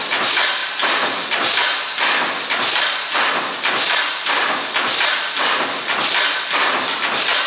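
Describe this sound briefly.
YCH-6000B card hot stamping machine running.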